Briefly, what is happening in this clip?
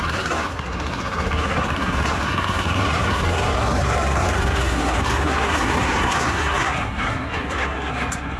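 Yanmar mini dump carrier's diesel engine running as the carrier is driven.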